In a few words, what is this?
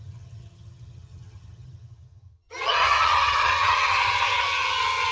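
children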